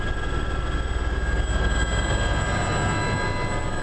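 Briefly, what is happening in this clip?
Aérospatiale Gazelle helicopter in flight, heard from inside the cabin: a constant low rotor drone under the steady whine of its Astazou turboshaft and gearbox.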